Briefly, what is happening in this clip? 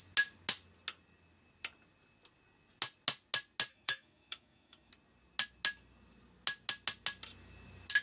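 Sharp metal-on-metal taps with a bright ring, in quick runs of four to six and a few single strikes: a steel pipe driving a socket down to seat a new bushing in a Toyota Avanza steering column tube.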